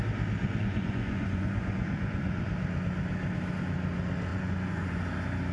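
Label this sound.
drone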